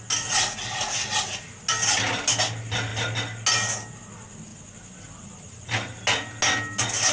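Metal spatula scraping and knocking against a cooking pan as pasta is stirred. The stirring goes quiet about halfway through, then comes several sharp knocks near the end.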